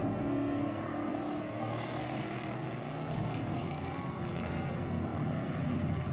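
A pack of dirt-track race trucks running together, their engines opening up as the field takes the green flag to start the race.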